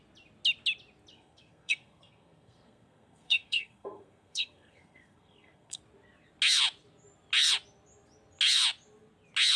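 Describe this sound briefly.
Long-tailed shrike calling.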